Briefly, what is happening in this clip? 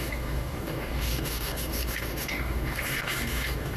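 Paper towel wiping water off a headlight lens: faint, irregular rubbing and rustling.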